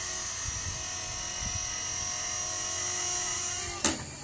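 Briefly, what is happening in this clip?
Blade mSR micro RC helicopter's small electric motors and rotor running with a steady high whine.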